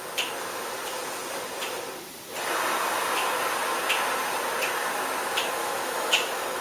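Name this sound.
breathing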